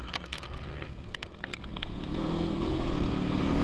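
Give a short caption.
Single-cylinder four-stroke engine of a modified Honda CRF 240 dirt bike, fitted with a Bros piston and a hot camshaft, revving up and down over and over as the rider works the throttle and gears.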